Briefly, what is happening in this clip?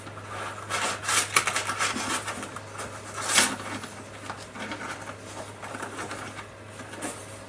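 A stiff paintbrush scrubbing and flicking across the plastic links of a 1/35 scale tank track while dry brushing.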